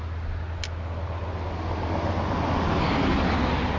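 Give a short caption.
Road traffic.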